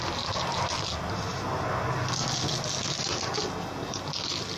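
Hard unripe green grapes (koruk) being crushed in a bowl with the base of a glass: irregular wet squashing and crunching, with small clicks of glass against the bowl.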